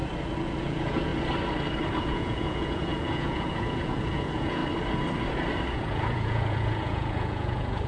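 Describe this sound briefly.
Engine of a vehicle running steadily as it cruises along an empty road, its pitch drifting slowly up and down.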